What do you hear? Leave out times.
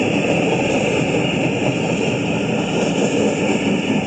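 A freight train's intermodal well cars rolling past on the track: a steady rumble of steel wheels on rail.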